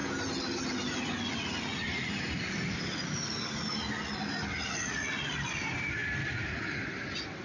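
Tractors driving past on a tarmac road: a steady engine rumble with a high whine that falls in pitch as a tractor pulls away. The sound eases off near the end.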